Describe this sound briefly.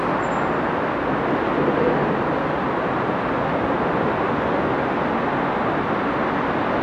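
Steady urban road-traffic noise.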